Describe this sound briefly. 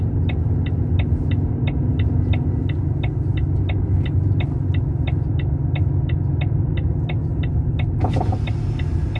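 Truck engine running at low road speed, heard from inside the cab.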